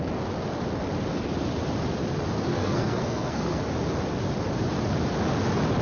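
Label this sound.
wind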